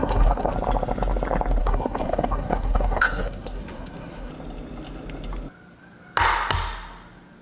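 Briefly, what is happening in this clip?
Kitchen sounds of cooking: utensils and dishes clinking and knocking.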